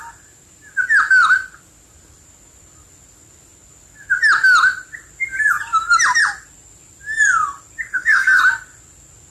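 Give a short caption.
Black-naped oriole (kepodang) calls: short whistled phrases, repeated in irregular clusters of one to three.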